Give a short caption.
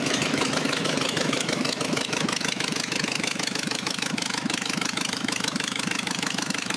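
Newly built, broken-in VW 1835 cc air-cooled flat-four with dual 40 carburetors idling steadily.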